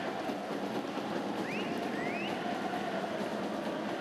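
Steady crowd noise from spectators at a football stadium, with two short rising calls from the crowd around the middle.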